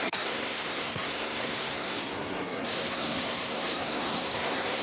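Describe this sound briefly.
Gravity-feed compressed-air spray gun spraying etching primer in repeated passes: a loud hiss that starts and stops with each trigger pull.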